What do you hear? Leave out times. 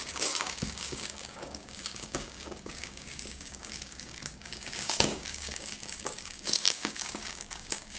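Clear plastic shrink wrap crinkling and crackling as it is peeled and torn off a cardboard box by hand, with many sharp crackles throughout. The wrap is stubborn to remove.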